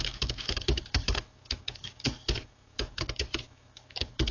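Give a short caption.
Typing on a computer keyboard: several bursts of quick keystrokes separated by short pauses.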